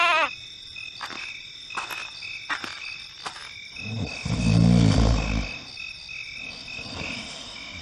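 Night-time ambience of crickets chirping steadily, with a few faint clicks. About four seconds in, a single low snore rises and falls for about a second: the wolf sleeping.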